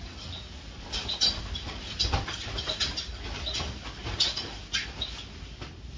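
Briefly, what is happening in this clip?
A broadsword spun in figure-eight patterns: a faint, irregular series of short clicks and light swishes from the sword and its handling.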